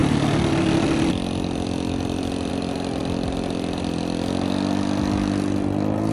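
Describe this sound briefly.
O.S. 56 model aircraft engine in a radio-control Shiden-kai warbird catching on an electric starter and running loud and close, its pitch dipping and rising as the throttle is worked.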